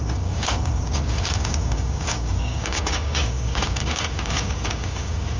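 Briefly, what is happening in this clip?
Hard plastic clicking and snapping as a black folding plastic case is unfolded by hand, with a dozen or so sharp clicks at irregular intervals over a low steady rumble.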